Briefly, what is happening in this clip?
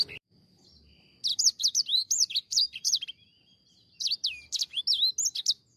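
Edel sanger, a small caged finch-like songbird, singing a fast, continuous run of high twittering chirps and trills.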